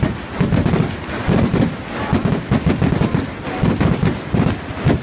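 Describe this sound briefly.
Fireworks display: aerial shells bursting in a rapid, unbroken barrage of bangs and crackle.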